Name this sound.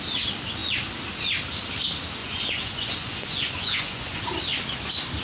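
chick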